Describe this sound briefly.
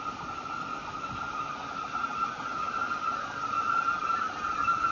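Class 315 electric multiple unit drawing into the platform.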